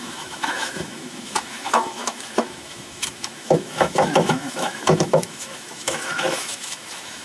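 Scattered sharp metallic clinks and knocks of a hand tool and bolt against the starter and engine while the starter is being fitted from underneath, with a quick cluster of clicks about four to five seconds in.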